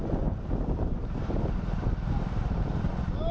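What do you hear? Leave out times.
Wind buffeting the microphone in a steady low rumble while the camera moves alongside the runners.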